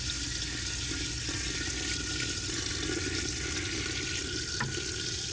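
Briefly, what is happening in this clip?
Water poured in a steady stream from a bucket into the inner steel ring of a double-ring infiltrometer, splashing onto a straw energy breaker and the water pooling over the soil.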